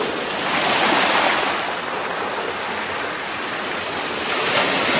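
Small waves surging and washing onto a sandy beach: a steady rushing that eases in the middle and swells again near the end.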